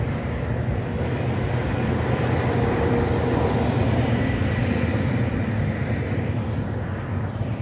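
Aircraft passing overhead: a steady rushing rumble that swells to its loudest about halfway through and then eases off, with a faint steady whine on top.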